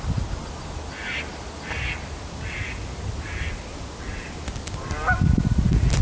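A bird calling five times in an evenly spaced series, about three quarters of a second apart, fading. Near the end a low rumble with a few sharp clicks is louder than the calls.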